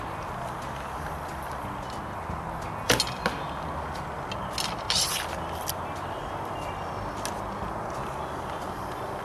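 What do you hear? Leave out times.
Steady outdoor hiss of woodland air, broken by a few short sharp knocks.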